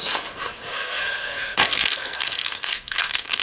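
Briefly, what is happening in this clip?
Clear plastic packaging being crinkled and torn open by hand.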